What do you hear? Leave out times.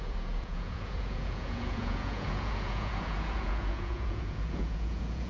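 Polregio SA134 diesel multiple unit pulling out of the station and passing close by, its diesel engines running and wheel noise building as the cars go past.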